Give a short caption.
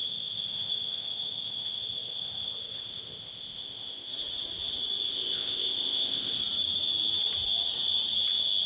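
A steady chorus of night insects, crickets trilling without a break on two high pitches, one very high.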